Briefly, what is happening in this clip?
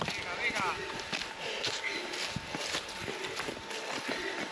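Trail-running footsteps on a rocky, grassy mountain slope: an irregular run of short scuffs and knocks of shoes on stones and turf.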